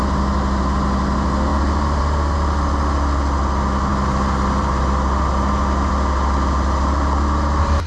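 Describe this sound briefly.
Thai long-tail boat engine running steadily under way, its pitch shifting slightly a few times.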